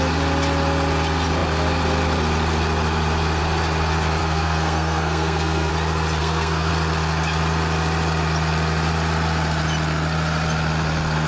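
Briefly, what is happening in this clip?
Heavy farm machinery's engine running steadily: a continuous low drone that holds the same pitch and level throughout.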